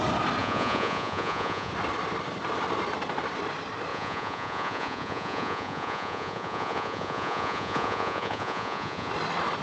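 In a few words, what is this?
train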